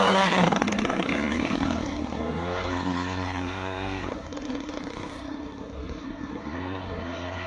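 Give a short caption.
Radio-controlled model airplane's motor and propeller droning in flight.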